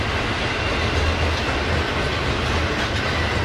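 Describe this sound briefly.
Double-stack intermodal freight cars rolling past, their steel wheels rumbling steadily on the rails.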